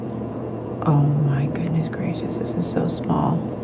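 A quiet, murmuring voice with no clear words, starting about a second in, over a steady low background hum.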